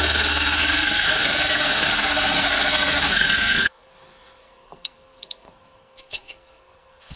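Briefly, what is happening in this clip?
Milling machine with a face mill cutting a cast aluminium block.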